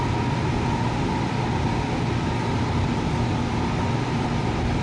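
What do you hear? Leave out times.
Interior running noise of an AnsaldoBreda P2550 light rail car at speed.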